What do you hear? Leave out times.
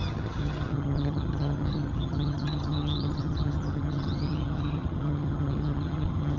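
Songbirds chirping over a steady rushing background noise.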